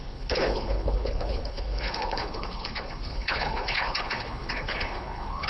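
A parrot's claws and beak clicking and tapping on a metal-mesh cage as it climbs across it. The clicks are faint, come in irregular clusters and are sharpest about half a second in and near the middle.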